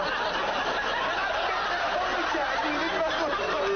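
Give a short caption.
Studio audience laughing steadily, many voices at once, in response to a risqué joke.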